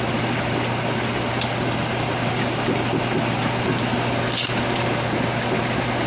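Steady low hum and hiss of background noise, with a few light clicks and a short crackle about four seconds in from handling the plastic tube.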